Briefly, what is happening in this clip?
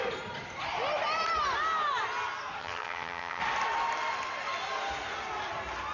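Basketball being dribbled and bouncing on a hardwood gym floor during play, with indistinct voices of players and spectators around it.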